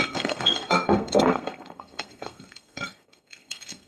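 Close-up clinking and clattering of small hard objects: a dense run of sharp, ringing clicks over the first two seconds, then a few scattered single clicks.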